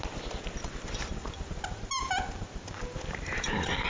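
Jack Russell terrier playing rough with a toy: a run of small clicks and scuffles, two short high squeaks about two seconds in, and a rough growl near the end.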